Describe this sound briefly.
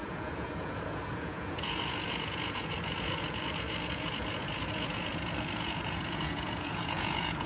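Indesit heat pump tumble dryer's condensate water pump running outside the machine.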